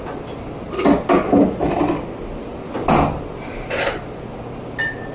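Handling sounds at a kitchen counter while coffee is being made: scattered knocks and clicks of things being picked up and set down, a sharp click about two and a half seconds in, and two short ringing clinks near the end.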